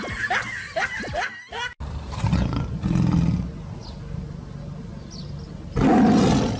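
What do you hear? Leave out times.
Recorded tiger growls and roars.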